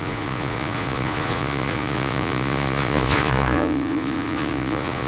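Hydraulic press running steadily as its blade is forced down into an AC compressor's stator. A single sharp crack about three and a half seconds in is followed by a short steady whine.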